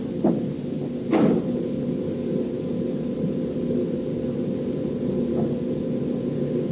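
A few short knocks, the loudest about a second in and a faint one later, over a steady low hum.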